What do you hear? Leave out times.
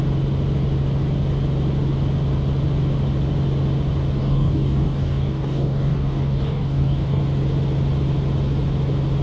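Helicopter in flight: a steady engine and rotor drone with a constant low hum and rumble.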